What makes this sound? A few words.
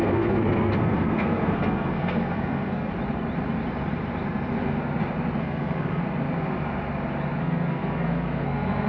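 rumble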